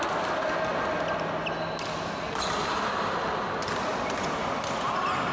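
Badminton rackets striking shuttlecocks, a sharp hit every second or so, over the steady hum of a large, echoing sports hall with faint voices.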